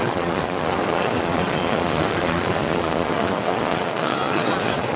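Steady rush of wind on the microphone over choppy water, heard from a boat.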